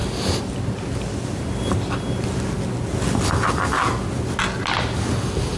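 A knife cutting a small tomato in half on a cutting board: faint handling sounds, then a few short clicks and taps of the blade and the halves against the board about three to five seconds in.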